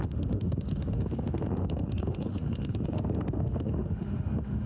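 Steady rumble of a car on the move, heard from inside the cabin, with crackling wind noise on the phone's microphone.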